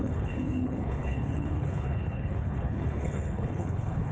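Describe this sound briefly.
Motorcycle engine running as it is ridden through traffic, its pitch rising and falling again and again as the bike speeds up and slows down, over a steady rush of road noise, picked up by a handlebar-mounted camera.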